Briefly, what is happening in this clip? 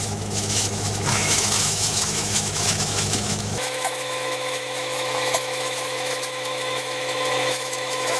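A small electric motor running steadily: a low hum under an even, airy rush.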